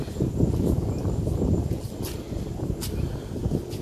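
Wind buffeting the microphone outdoors: an uneven low rumble, with a few faint sharp ticks in the second half.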